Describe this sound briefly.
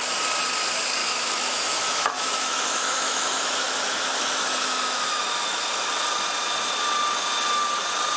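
Electric drill running steadily with a buffing wheel in its chuck, buffing a steel knife blade with green polishing compound, a thin steady whine over the running.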